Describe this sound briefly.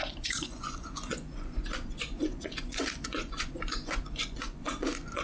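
Close-miked chewing of a chocolate-glazed donut topped with M&M candies, with many small sharp clicks and crunches throughout.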